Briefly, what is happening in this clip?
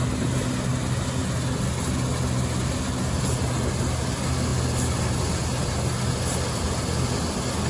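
New Holland TX68 Plus combine harvester running steadily while cutting and threshing winter barley, a loud, even engine drone from its 310 horsepower Iveco engine.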